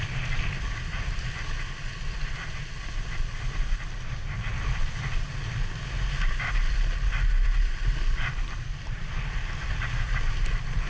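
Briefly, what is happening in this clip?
Wooden sledge's runners sliding fast over packed snow, a steady scraping hiss over a low rumble, with a few light knocks as the sledge rides over bumps.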